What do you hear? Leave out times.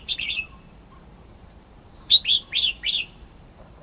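Red-whiskered bulbul singing.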